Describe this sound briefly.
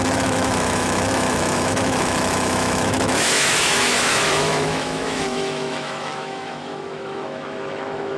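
Drag-race pickup trucks' engines on the starting line.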